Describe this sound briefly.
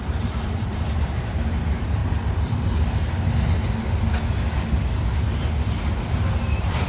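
Diesel train engine rumbling low and steady.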